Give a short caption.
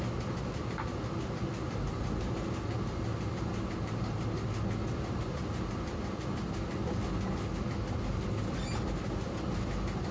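Diesel locomotive running steadily, heard from inside the driver's cab, with the engine's drone and track noise.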